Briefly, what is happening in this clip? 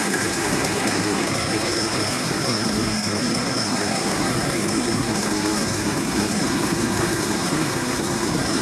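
Amphibious vehicle's engine running steadily while the vehicle moves under its own power across the water, a continuous drone with a high whine above it.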